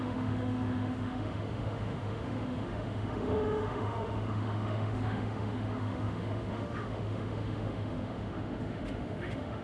Paulus Kirche, Hamm, Germany - in front of the church walking in...
just before the concert performance of Cota Youth Choir in front of the city church, the walking in….
all tracks archived at